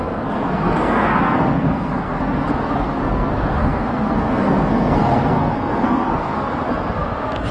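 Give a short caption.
Road traffic on a town street: cars passing.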